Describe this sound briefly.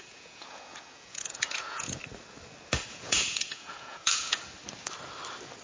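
Ratchet loosening the crankcase bolts of a 2008 Yamaha YZF-R6 engine a quarter turn at a time: about six sharp snaps as bolts break free, with fainter clicks between.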